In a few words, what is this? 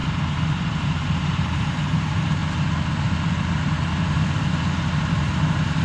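combine harvester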